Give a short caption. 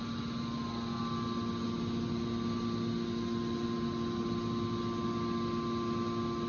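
Hydraulic power unit of a scrap-metal baler running: electric motor and hydraulic pump giving a steady hum with several held tones.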